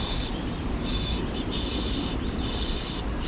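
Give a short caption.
Fly line being stripped by hand through the rod guides in a run of short pulls, each a brief hissing zip, while a hooked trout is played by hand before the line goes back on the reel. Faint birdsong behind.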